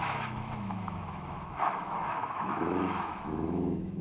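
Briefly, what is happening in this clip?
Subaru Impreza rally car's flat-four engine revving hard up through the gears and lifting off again and again, its pitch repeatedly climbing and dropping as it drives a loose gravel stage.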